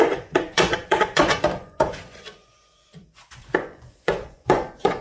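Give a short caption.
Metal knife and spatula scraping and knocking against a cast iron Dutch oven while cutting and lifting out portions of a baked dish.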